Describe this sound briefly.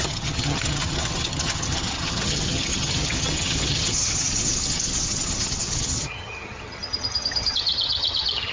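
Beef burger patties sizzling loudly in oil on a hot stone slab, a steady frying hiss.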